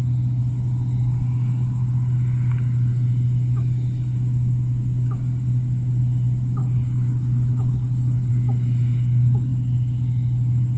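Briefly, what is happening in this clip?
New Holland 8060 combine harvester running as it harvests rice, a steady low engine drone that holds without a break.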